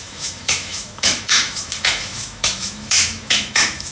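Hands patting witch hazel onto a freshly shaved face: about ten sharp, wet slaps at an uneven pace.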